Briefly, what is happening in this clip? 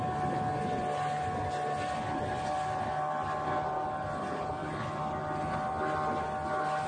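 Motorboat engine running at a steady speed, a constant drone with a steady high tone over it.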